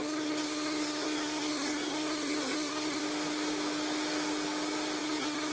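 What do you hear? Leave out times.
Vitamix blender running steadily, pre-blending kale, medjool dates and water into a green liquid.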